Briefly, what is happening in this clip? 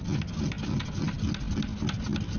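A pen scratches on paper while a plastic Spirograph wheel is rolled round the inside of its toothed ring, the teeth ticking quickly as it goes.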